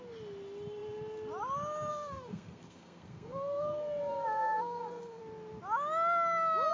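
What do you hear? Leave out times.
Two cats caterwauling at each other in an aggressive standoff.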